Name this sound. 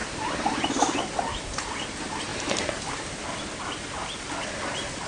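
guinea pig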